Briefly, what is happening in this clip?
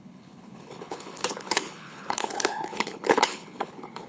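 A cardboard toy box being handled and opened, its clear plastic packaging crinkling.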